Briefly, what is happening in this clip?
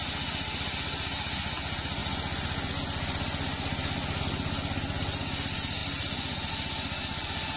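Engine-driven mobile bandsaw mill running steadily while sawing sengon wood, a constant engine drone.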